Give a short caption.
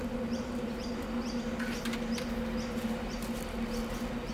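Outdoor ambience.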